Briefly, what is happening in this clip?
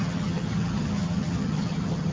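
Steady low rumble with an even hiss, unchanging throughout, like distant road traffic.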